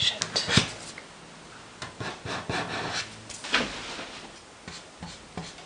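Paintbrush strokes on a wooden peg rail: faint rubbing and brushing, with a few light clicks and one sharper tap about half a second in.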